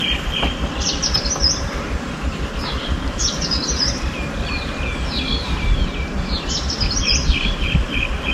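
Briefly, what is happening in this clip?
Birds chirping and calling again and again, with short high notes and some quick rattling trills.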